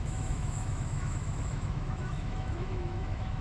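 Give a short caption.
A passing train moving away after its last car has gone by: a steady low rumble.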